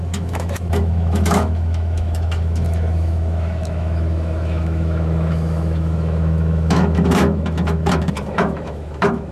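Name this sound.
hand tools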